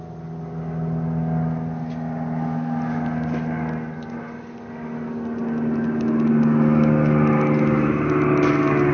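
Cammed Chevrolet 292 inline-six engine running in the truck's engine bay. About halfway through it gets louder and its pitch rises, then it holds at the higher speed.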